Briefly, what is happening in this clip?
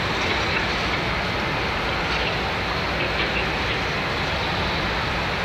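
Steady city street din of traffic and a crowd at a busy intersection, heard from a window above.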